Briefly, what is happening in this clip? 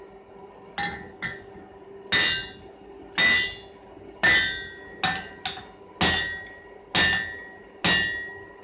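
Hand hammer striking a red-hot axe head on a steel anvil.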